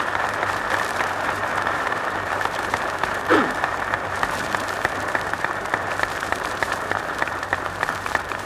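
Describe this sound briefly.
Audience applauding during a speech, heard through the narrow, muffled sound of a 1940s archival recording.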